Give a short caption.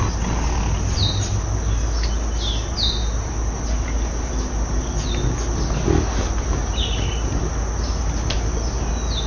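Forest ambience: scattered short, high bird chirps, many falling in pitch, over a steady high-pitched tone and a low rumble.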